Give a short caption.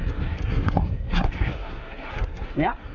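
Downhill mountain bike rolling fast down a rough dirt singletrack, heard from the rider's own bike: a continuous low rumble of tyres and wind on the microphone, broken by frequent knocks and rattles as the bike goes over bumps.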